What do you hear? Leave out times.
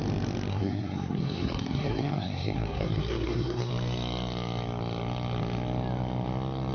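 Small pit bike engines running steadily for the whole stretch, their pitch stepping up and down with the throttle, with people talking over them.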